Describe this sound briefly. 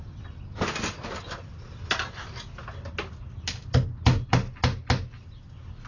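Hammer driving nails into a wall: three bursts of about five quick strikes each, with scattered single knocks and clatter in between.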